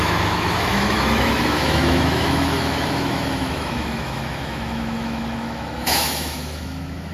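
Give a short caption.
Mack LEU rear-loader garbage truck pulling away: its engine rises in pitch as it accelerates and is loudest as it passes.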